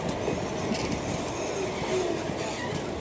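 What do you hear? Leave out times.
Electric locomotive and passenger coaches of a departing train rolling past, a steady loud rumble of wheels on the rails that is loudest early on as the locomotive goes by and eases as the coaches follow.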